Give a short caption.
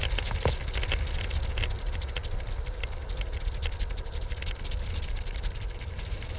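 Wind rushing over the camera microphone and skateboard wheels rolling on asphalt during a fast downhill run, with scattered clicks from bumps and cracks in the road.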